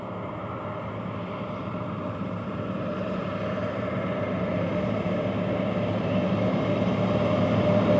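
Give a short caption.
Road trains, heavy diesel trucks hauling multiple trailers, driving past. Engine and tyre noise builds steadily as each truck draws near, in three separate passes. The first and last passes cut off abruptly at their loudest.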